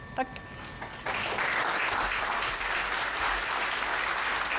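Audience applauding, the clapping breaking out about a second in and then going on steadily.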